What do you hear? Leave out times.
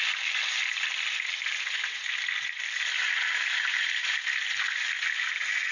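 Pieces of wet salted fish (ikan masin pirang long) deep-frying in hot oil in a pan.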